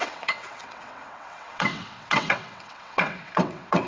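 Hammer striking the trailer's MorRyde independent suspension: two light knocks, then about six harder sharp blows from about two seconds in, beating the assembly into line so its bolts can be fitted.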